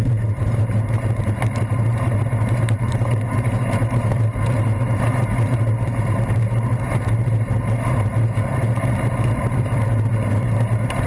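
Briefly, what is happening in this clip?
Steady, loud rumble of wind and road vibration picked up by a handlebar-mounted GoPro Hero 2 in its housing while a bicycle rides over wet pavement in the rain.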